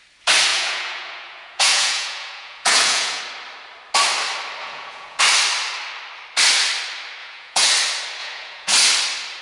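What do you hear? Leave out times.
A thin stick repeatedly whacked down on a snake and the tiled floor: about twenty sharp cracks, each ringing out in the bare room.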